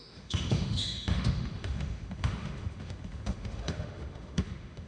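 Basketball being dribbled on a wooden gym floor: a string of irregular sharp bounces, with a few short sneaker squeaks near the start.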